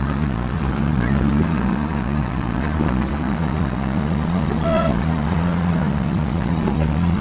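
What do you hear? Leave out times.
Miniature railway train running along the track with a steady motor hum and running noise.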